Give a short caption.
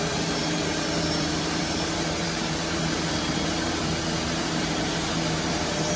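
Holztek R1325-R4 four-spindle CNC nesting router cutting a laminated panel with one spindle lowered: a steady hum from the spindle under the rush of its dust extraction. A tone in the hum wavers in level as the cutter moves through the board.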